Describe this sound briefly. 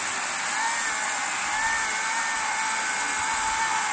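Chainsaw running continuously while cutting through a thick tree trunk into rounds. Its pitch wavers up and down as the chain bites into the wood and eases off.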